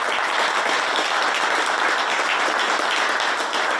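A room of people applauding: steady, dense hand clapping.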